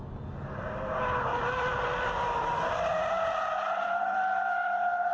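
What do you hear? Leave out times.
Toyota GT86 on a race track: a low engine rumble.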